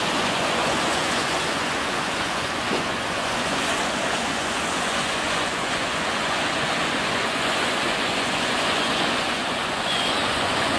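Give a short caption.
Sea waves washing steadily against a stone sea wall.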